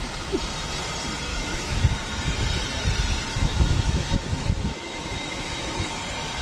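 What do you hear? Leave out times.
Steam train running on the line: a steady hiss with uneven low rumbling beneath it.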